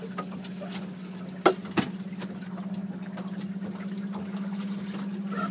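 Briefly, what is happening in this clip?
Boat's outboard motor idling with a steady low hum.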